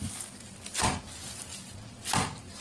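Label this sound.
meat slapping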